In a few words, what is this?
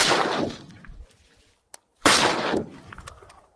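shotgun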